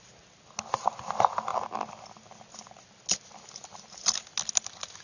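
Crackling rustles and scattered sharp clicks close to the microphone, as of dry grass and twigs being brushed and handled. There is a dense patch of crackling about half a second in, one sharp click midway and a quick run of clicks near the end.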